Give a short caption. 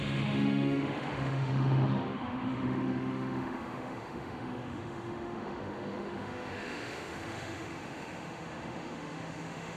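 Distant jet airliner engine noise across the airfield, a steady rushing sound.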